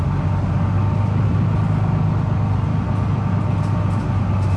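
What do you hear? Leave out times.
Double-decker bus engine heard inside the upper-deck cabin.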